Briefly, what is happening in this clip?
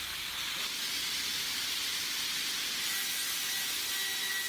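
Steady running of a log-sawing machine.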